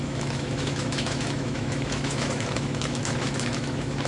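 Steady low hum with several even tones, with a few faint clicks and crinkles from a plastic fish shipping bag being handled.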